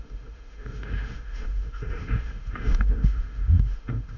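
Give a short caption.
Footsteps and rustling through forest undergrowth and dead branches, with a heavy, uneven rumble from a moving body-worn camera being jostled.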